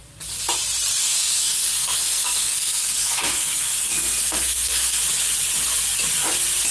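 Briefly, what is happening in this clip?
Chopped tomatoes frying in hot oil with onions in a steel kadhai.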